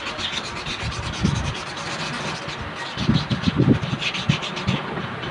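Sandpaper rubbed back and forth by hand on the motor shaft of an Orbit fan, scrubbing dust and rust off a shaft that had been binding in its bushing. A few handling knocks come about midway.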